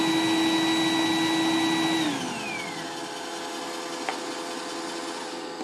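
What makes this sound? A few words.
robot vacuum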